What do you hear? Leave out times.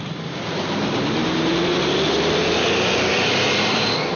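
Street traffic with motorcycles passing.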